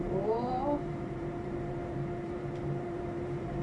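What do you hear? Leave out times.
Steady hum of a kitchen fan with a constant low tone, under faint scraping of a wooden spatula stirring food in a wok.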